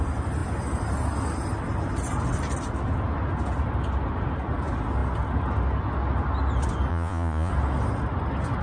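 Wind buffeting the microphone: a steady low noise that rises and falls slightly in strength.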